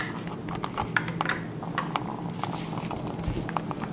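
Light scattered clicks and taps of small plastic toys being handled and set down on a plastic toy kitchen, over a faint steady low hum.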